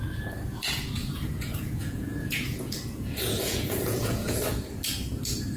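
Mukbang eating sounds from sardine noodle soup. Utensils clink sharply on a glass bowl about half a second in, then come wet slurping and chewing sounds of a mouthful of noodles, with a few more light clicks.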